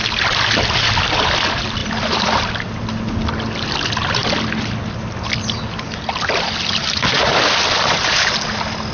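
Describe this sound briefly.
Shallow lake water sloshing and splashing around a person's legs and hands as he wades in and lifts a chunk of concrete rubble.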